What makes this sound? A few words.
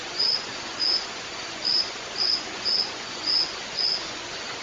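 cricket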